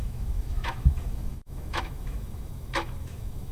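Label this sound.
ticking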